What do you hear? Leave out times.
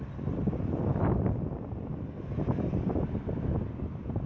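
Road traffic going round a roundabout close by: cars, an SUV and a pickup truck pass one after another.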